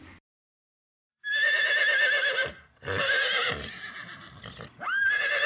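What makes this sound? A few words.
boar and horse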